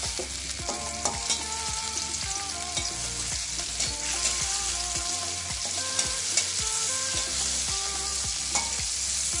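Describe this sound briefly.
Sliced shallots and tomato sizzling in hot oil in an aluminium wok, stirred with a metal spoon that clicks and scrapes against the pan: aromatics frying until soft and fragrant.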